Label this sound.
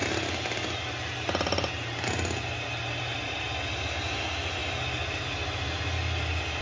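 hand mixer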